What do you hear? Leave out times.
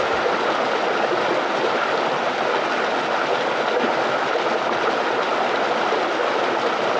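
Water rushing over a dam: a loud, steady, even rush that does not change.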